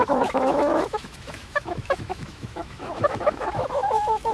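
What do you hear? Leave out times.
A flock of backyard chickens clucking and chattering continually, with many quick taps as they peck at a pumpkin.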